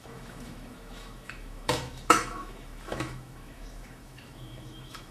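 Clatter of a whole crispy fried fish being handled on a steel plate: two sharp knocks close together about one and a half seconds in and a smaller one about a second later, with faint ticks and rustles between.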